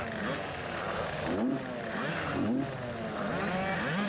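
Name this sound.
scooter engine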